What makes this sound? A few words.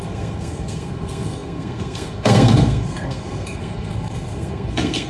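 thud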